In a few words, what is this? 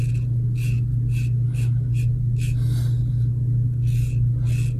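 safety razor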